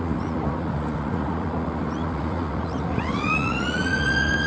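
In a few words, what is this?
siren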